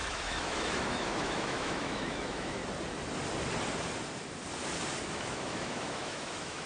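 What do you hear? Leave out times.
Ocean surf.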